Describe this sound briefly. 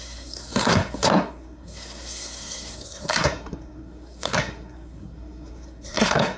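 Red rubber balloon with a ball inside being squeezed by hand.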